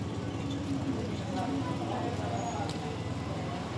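A steady low background rumble with faint voices talking in the distance.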